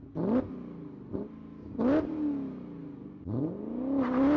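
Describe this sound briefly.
BMW E39 M5's 4.9-litre V8 exhaust: a few sharp throttle blips, each a quick rising bark that falls back to idle.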